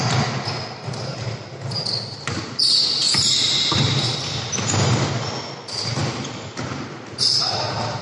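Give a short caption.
Basketball bouncing on a gym floor amid players' shouts, echoing in a large indoor hall.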